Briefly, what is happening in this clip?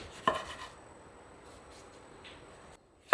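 A cleaver chopping kabocha squash on a wooden cutting board, a few sharp knocks.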